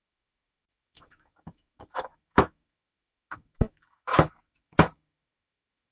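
New front brake pad hardware clips and pads being fitted into the caliper bracket: a string of about nine sharp clicks and knocks of metal parts, starting about one and a half seconds in.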